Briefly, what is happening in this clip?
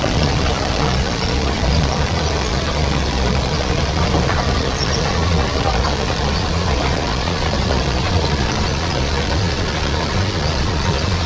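Wheat-cleaning shaking sieve running steadily: its mechanical drive hums low and even, while wheat kernels slide and patter across the wire-mesh screens.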